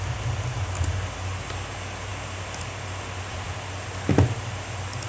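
A few faint, sparse computer keyboard clicks over a low steady hum, with one louder dull thump about four seconds in.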